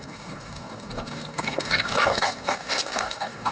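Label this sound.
footsteps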